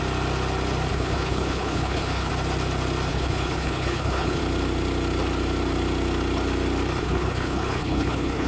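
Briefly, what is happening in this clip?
Small gasoline engine of a NorthStar 37-ton log splitter running steadily while splitting firewood.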